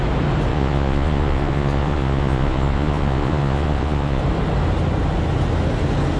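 Steady rumble of a motorbike ride through a road tunnel, with the bike's engine, tyre noise and the surrounding motorbike and car traffic blended into one even, low-heavy roar.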